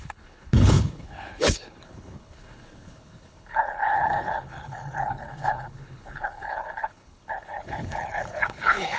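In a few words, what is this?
rifle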